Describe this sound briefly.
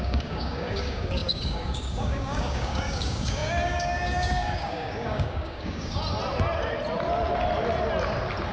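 Live basketball play on a hardwood court in a large, echoing hall: the ball bouncing as it is dribbled, amid players' indistinct shouts and calls.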